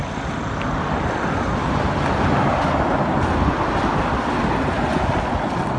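Steady road and wind noise of a moving vehicle heard from inside it, with low wind rumble on the microphone, growing a little louder after about a second.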